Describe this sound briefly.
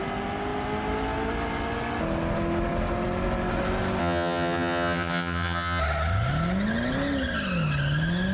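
Ford Mustang engine accelerating hard.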